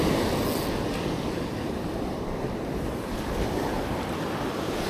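Surf breaking and washing up on a sandy beach, a steady rush, with wind on the microphone.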